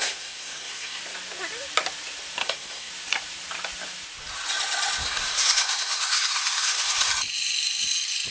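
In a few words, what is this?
table saw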